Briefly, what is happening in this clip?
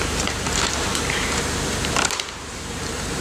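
Automatic template sewing machine stitching velcro onto leather, its motor and needle running steadily.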